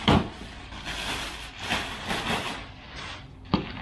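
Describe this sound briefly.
Rustling of a fabric drawstring dust bag and plastic wrapping as they are handled around a suitcase.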